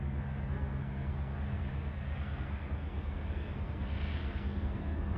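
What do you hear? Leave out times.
Class 37 diesel locomotives' English Electric V12 engines droning steadily as they haul a railhead treatment train, growing louder as the train approaches.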